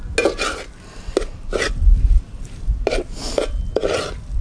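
Metal spoon scraping and knocking against a metal pot while stirring a thick onion-tomato gravy with spices. The strokes are irregular, with a lull about two seconds in, over a low rumble.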